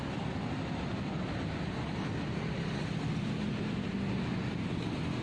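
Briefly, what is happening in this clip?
Road traffic of cars and motorcycles passing close by: a loud, steady rumbling noise.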